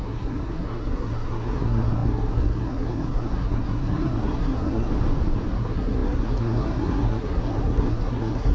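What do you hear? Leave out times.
Steady engine and tyre-on-road drone heard inside a vehicle's cab at motorway speed.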